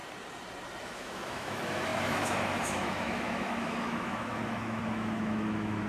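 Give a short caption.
Jet noise of a Boeing 737-800 climbing away after takeoff, a steady distant rush.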